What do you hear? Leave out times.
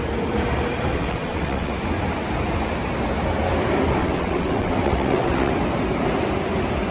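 Osaka Metro Series 21 subway train pulling out of the station.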